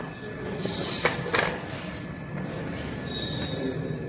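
Two light clinks of laboratory glassware being handled, about half a second apart, as a glass beaker and filter funnel are picked up, over a faint steady high-pitched tone.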